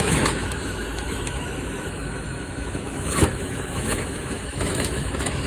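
Steady low hum of an inflatable Halloween decoration's electric blower fan running, with a brief knock from handling about three and a half seconds in.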